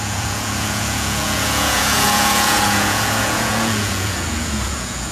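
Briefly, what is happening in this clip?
A motor vehicle's engine passing by.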